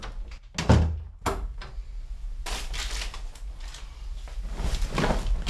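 A door thuds shut about half a second in, with a second knock just after, then soft rustling and movement in a small room.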